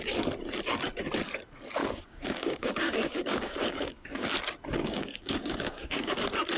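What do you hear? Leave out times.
Knife cutting the core out of a raw head of cabbage: irregular crisp crunching and crackling of the firm leaves, with the blade scraping.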